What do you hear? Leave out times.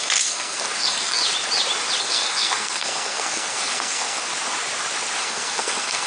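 Nylon dome tent being handled and pitched.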